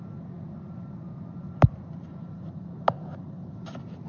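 Steady low hum of an idling vehicle engine, with two sharp clicks about two and three seconds in, the first the louder.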